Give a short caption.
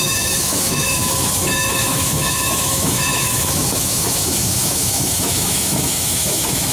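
Steam train with steam hissing.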